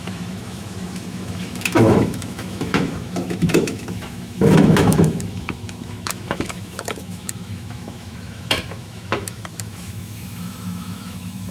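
The sheet-metal front access panel of a Lennox G14 Pulse gas furnace is being handled and lifted off, giving a series of clanks and rattles. The loudest comes about four and a half seconds in, with scattered knocks before and after. A steady low hum sits underneath; the furnace itself is not yet running.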